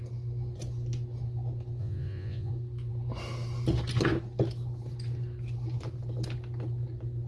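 Small clicks and light scrapes of plastic and metal parts as a Zebco One Classic spincast reel is handled and its bait clicker and retaining pin are fitted. A louder cluster of clicks and rattling comes about four seconds in. A steady low hum runs underneath.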